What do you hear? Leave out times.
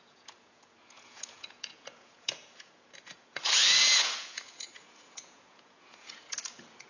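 Power drill used as a screwdriver, backing screws out of the metal end plate of an ignition control box.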